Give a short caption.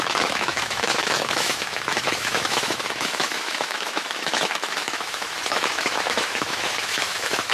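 Rain falling on a tent shelter's fabric, heard from inside: a dense, even hiss of drops with many scattered sharper drips.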